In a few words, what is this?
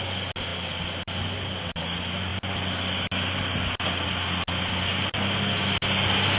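truck engine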